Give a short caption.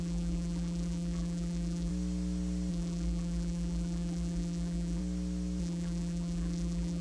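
Steady electrical mains hum with a faint hiss, unchanging throughout; no other sound is heard.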